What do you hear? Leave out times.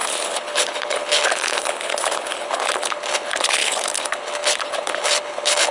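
Sandpaper being handled and rubbed: a round sanding disc crinkling and scraping in three short bursts, with light clicks of small tools on the table.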